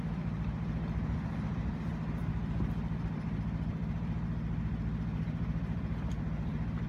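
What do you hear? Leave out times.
A sailboat's inboard auxiliary engine running steadily at idle while the boat is anchored: a low, even hum with fast regular pulses.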